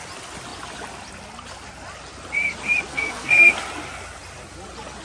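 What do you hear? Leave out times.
Small waves lapping gently on a sandy shore.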